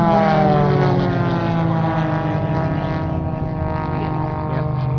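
Aerobatic propeller plane's engine and propeller at full power, the pitch falling over the first few seconds as the plane climbs vertically away, then holding steady.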